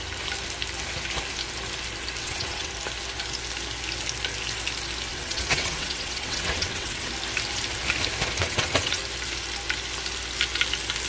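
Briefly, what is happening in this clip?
Flour-dredged chicken wings deep-frying in hot oil in a cast-iron skillet: a steady crackling sizzle with scattered sharp pops. The sizzle builds slightly as more wings are lowered into the oil.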